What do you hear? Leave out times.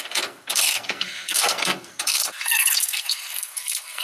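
Ratchet wrench clicking in quick, uneven runs as nuts are tightened onto the mounting bolts of a work light through a sheet-aluminium canopy wall.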